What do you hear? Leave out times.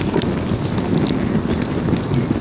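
Steady low wind rumble on the microphone, with scattered small sharp clicks and cracks as pieces of ostrich eggshell are broken and picked away by hand.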